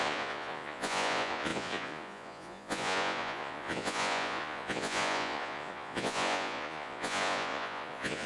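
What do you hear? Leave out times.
Weco Asgard 180-shot compound firework cake firing.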